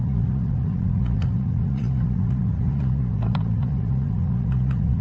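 Low steady electrical hum with a few faint, irregular clicks: the background noise of the recording between sentences.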